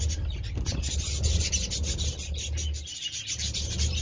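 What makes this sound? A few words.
budgerigar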